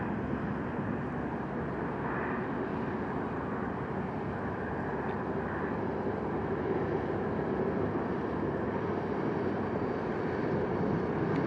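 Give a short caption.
Kenworth semi truck's diesel engine running at low speed as the tractor-trailer moves through the lot, mixed with steady road and traffic noise.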